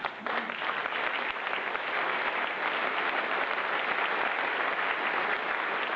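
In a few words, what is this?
audience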